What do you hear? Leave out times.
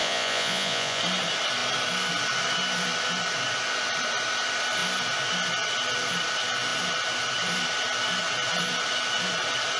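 CNC router spindle running at high speed while a small end mill engraves lettering into a white-faced board: a steady whine mixed with cutting noise.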